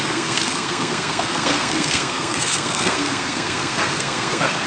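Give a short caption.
Wood fire burning under a covered clay pot, with a steady hiss and a few sparse, faint crackles and pops from the burning sticks.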